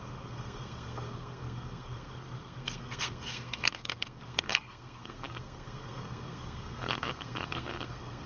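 Electric potter's wheel running with a steady low hum under a thrown clay pitcher. Two short runs of scraping clicks come about two and a half seconds in and again near the end.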